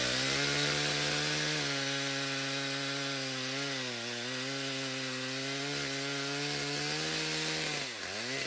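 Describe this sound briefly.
Chainsaw mill slabbing an oak stump: a large chainsaw with a long Stihl bar, clamped in a rail frame.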